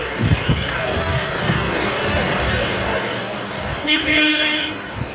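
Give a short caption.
Street traffic going by.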